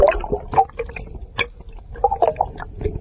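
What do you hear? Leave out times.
Underwater noise heard through a submerged camera: irregular clicks and crackles with short bubbly gurgles, as the speared barracuda is handled close to the camera.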